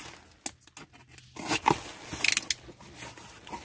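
Packaging being handled and torn open: a sharp click, a run of short snipping clicks, then crinkling and tearing about two seconds in.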